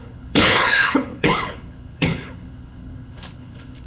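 A man coughing three times in quick succession, the first cough the longest and loudest.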